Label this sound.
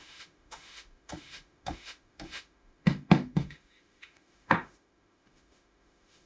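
scratch stylus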